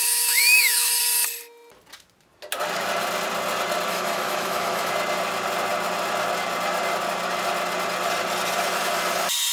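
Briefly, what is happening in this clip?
Milling machine face-milling a steel block.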